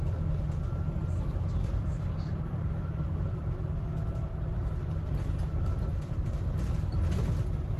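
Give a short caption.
A Volvo B9TL double-decker bus's diesel engine and road noise heard from inside the passenger saloon as the bus drives along: a steady low rumble.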